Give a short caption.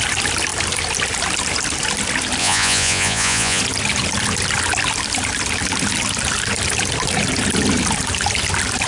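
Shallow forest creek trickling over small stones: a steady, fine splashing.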